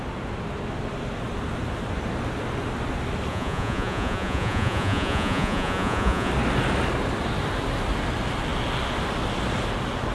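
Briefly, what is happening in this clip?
City street traffic.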